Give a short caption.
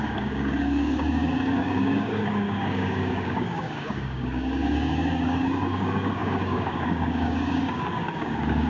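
Caterpillar D6R XL bulldozer's diesel engine running hard under load.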